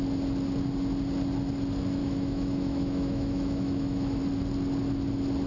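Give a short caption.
Inside the cabin of a 2011 VW Golf VI R.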